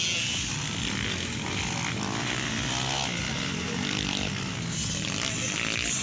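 Several motocross bikes running around a dirt grasstrack circuit: a steady mix of engines, with rises and falls in pitch as riders throttle up and pass.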